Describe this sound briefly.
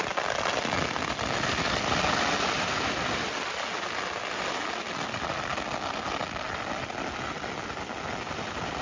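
A long string of firecrackers going off in a rapid, unbroken crackle.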